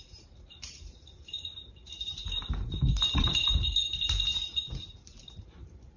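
A small bell jingling in quick shakes as a cat leaps and bats at a feathered wand toy, loudest about halfway through, with a few soft thuds of the cat landing on the rug.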